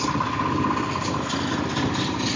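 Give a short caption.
Single-cylinder diesel engine of a homemade walking-tractor mower running steadily under load while its drum cutter mows through tall grass.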